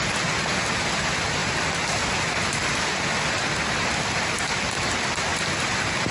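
Steady rain, with a few sharp drop ticks standing out in the last couple of seconds.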